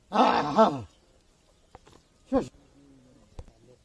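An animal calling twice: a loud pitched call of under a second near the start, then a short falling call about two and a half seconds in.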